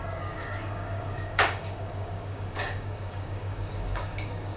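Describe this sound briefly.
Forks and spoons clinking against plates while eating.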